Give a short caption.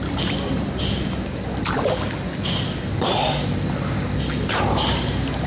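Pool water sloshing and lapping as a person moves through it, with a few small splashes, over a steady low hum.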